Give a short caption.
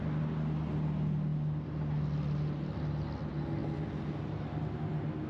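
Road traffic on a multi-lane highway: cars and a motorcycle passing close by, a steady hum of engines and tyres that swells as each vehicle goes past.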